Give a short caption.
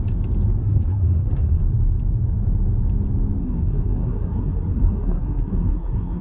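Steady low rumble of engine and road noise from inside a moving car.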